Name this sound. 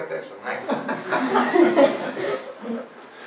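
audience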